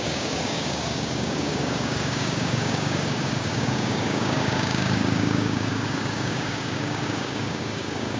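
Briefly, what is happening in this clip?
Steady rain falling on forest leaves.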